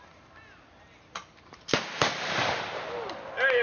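Two sharp reports about a third of a second apart, about two seconds in: a fast-draw single-action revolver shot at balloons, with a noisy spell ringing on after them.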